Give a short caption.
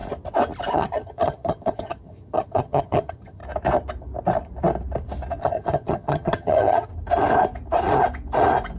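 Hands squeezing and rubbing filled latex balloons.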